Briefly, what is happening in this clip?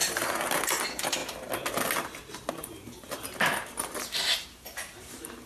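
A kitten clawing and tumbling in a plastic ball-track scratcher toy.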